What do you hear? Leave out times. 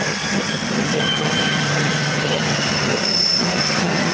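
Corded electric drill running steadily under load, boring a hole through the sheet-metal top of an electrical control panel for a cable gland.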